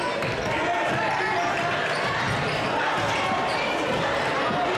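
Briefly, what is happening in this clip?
Basketball game on a hardwood gym floor: a basketball dribbling, short high sneaker squeaks and steady crowd chatter in a large echoing gym.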